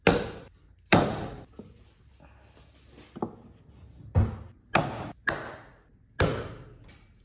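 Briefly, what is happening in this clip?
Chinese meat cleaver chopping through lamb ribs and bone on a wooden tree-stump chopping block.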